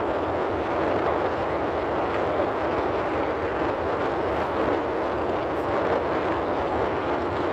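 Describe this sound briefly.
Steady rushing air noise inside a car cabin, unchanging in level, typical of the car's ventilation fan blowing.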